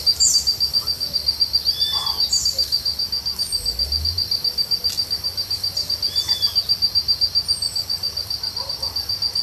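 An insect trills steadily in a high, fast, even pulse, with birds calling now and then over it: short arching notes every few seconds and quick high downward chirps.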